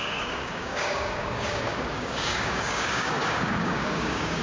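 Ice hockey game play in a rink: skates scraping on the ice under a steady hiss of arena noise, with several sharp knocks of sticks and puck hitting.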